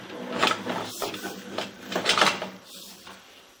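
Sewer inspection camera's push cable being fed quickly into a PVC drain, with irregular scraping and knocking as the cable and camera head rub through the fitting. The sound eases off after about three seconds.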